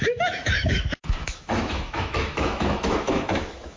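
Irregular thumps and taps of a dog's booted feet on a hardwood floor, starting after a brief break about half a second in.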